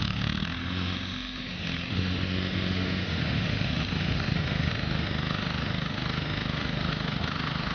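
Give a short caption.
John Deere garden tractor engine running steadily.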